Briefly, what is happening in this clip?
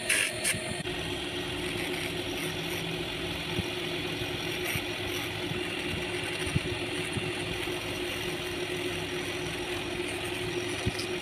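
Electric motor spinning a sanding disc.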